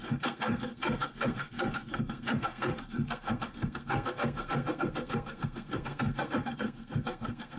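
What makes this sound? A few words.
scratch stylus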